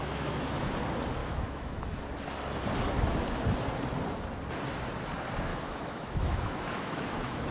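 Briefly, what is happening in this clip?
Small waves washing on a pebble shoreline.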